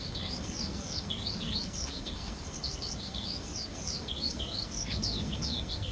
龍磐公園, 恆春鎮 Pingtung County - In the bush
Birds sound, traffic sound, In the bush
Zoom H2n MS+XY